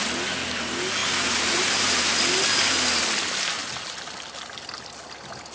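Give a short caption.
SUV wheel spinning in deep mud, hissing and slinging wet mud, with the engine revving again and again as the driver tries to pull out of the rut: the car is stuck.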